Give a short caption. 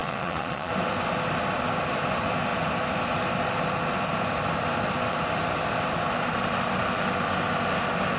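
Heavy construction machinery engines running steadily at idle. The sound grows gradually louder.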